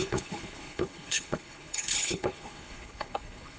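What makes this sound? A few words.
cooking utensils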